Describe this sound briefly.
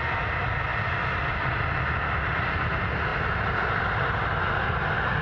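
Airliner's engines running loud and steady, a dense rumble with a high whine that drifts slowly in pitch.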